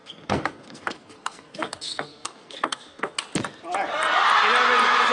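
Table tennis rally: a rapid, irregular string of sharp clicks as the plastic ball strikes rackets and table, about four seconds long. Then the arena crowd breaks into cheering and shouting as the match point is won.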